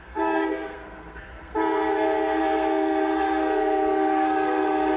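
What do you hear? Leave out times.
Freight locomotive air horn sounding a series of long and short blasts, each a chord of several notes, over the steady low rumble of the train.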